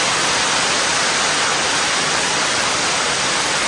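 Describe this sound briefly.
Heavy rain pouring steadily, a dense even hiss.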